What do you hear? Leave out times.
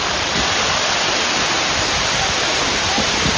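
Steady rushing of a tall waterfall pouring down a rock face.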